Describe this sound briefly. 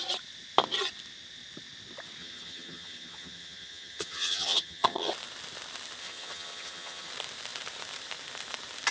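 Metal ladle stirring and scraping sauce in a steel wok, with sharp clinks of the ladle against the pan in irregular runs.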